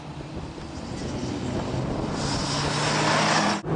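A sports car's engine approaching at speed on a race track, growing steadily louder with its note rising slightly. It breaks off abruptly near the end.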